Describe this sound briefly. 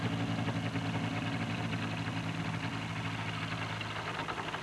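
Engine and propeller of an Avid Amphibian floatplane running at low power as it taxis on the water.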